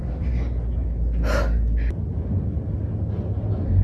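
A woman's single loud, breathy gasp or exhale about one and a half seconds in, with a shorter breath shortly after, over a low rumble of movement close to the microphone.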